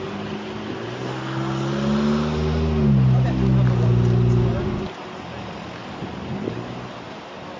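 A motor vehicle's engine passing close by, growing louder over about three seconds with its pitch dropping as it goes past, then cutting off suddenly about five seconds in.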